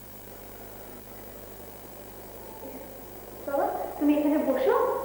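Steady low mains hum and hiss on an old video soundtrack, then a person's voice speaking briefly from about three and a half seconds in.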